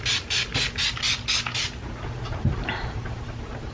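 Pump-mist bottle of Skindinavia makeup primer spray being spritzed at the face: about eight quick hissing sprays, roughly four a second, ending about two seconds in. A soft knock follows near the end.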